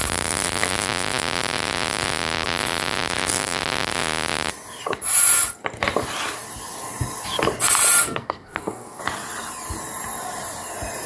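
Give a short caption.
Homemade flyback-transformer high-voltage supply buzzing as it drives a purple glow discharge in an evacuated glass jar.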